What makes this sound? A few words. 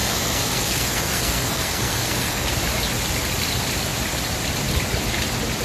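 ambience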